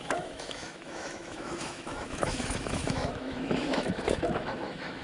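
Mountain bike riding fast along a dirt singletrack: wind rushing over the bike-mounted camera's microphone, tyre noise on the dirt, and frequent short knocks and rattles as the bike goes over bumps.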